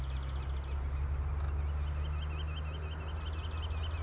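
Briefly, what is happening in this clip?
Wetland birds calling: repeated chirps and short trills.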